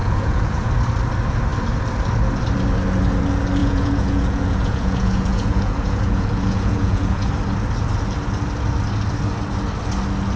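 Steady low rumble of engine noise, with a humming tone that swells and fades, and faint ticking from a spinning reel being cranked.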